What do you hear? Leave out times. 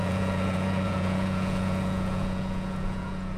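Case IH Magnum MX270 tractor's diesel engine running steadily as it pulls a grain chaser wagon across stubble.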